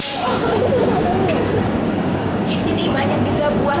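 A quick, sharp swish about a quarter second in, of the kind used as an edit transition effect. Voices talk over a steady low hum around it.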